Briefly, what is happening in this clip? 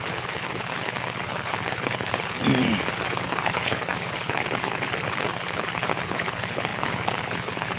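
Steady monsoon rain falling on wet crops and puddles, an even hiss, with a faint low steady hum underneath.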